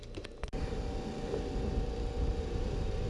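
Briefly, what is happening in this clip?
A few sharp clicks and light clatter of small items being handled.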